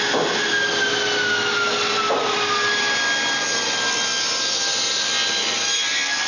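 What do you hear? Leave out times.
Table saw ripping a glued-up walnut blank, the blade cutting steadily through the hardwood.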